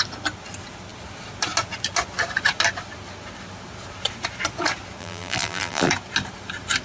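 Light clicks and taps of a PCIe adapter card, its metal bracket and circuit board knocking against the metal computer case while the card is fitted into a slot. The clicks come in small scattered clusters with quiet gaps between them.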